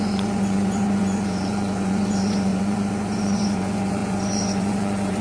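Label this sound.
motor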